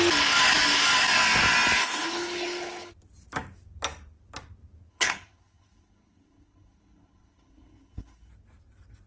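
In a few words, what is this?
angle grinder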